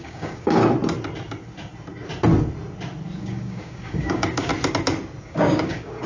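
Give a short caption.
Metal clinks, knocks and rattles of steel parts and hand tools against a sewing machine head as its shafts and mechanisms are fitted.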